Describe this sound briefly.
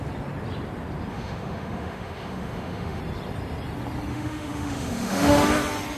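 A Hubsan H501S quadcopter's brushless motors and propellers whine as it flies.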